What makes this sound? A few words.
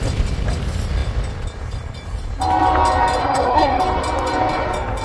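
train horn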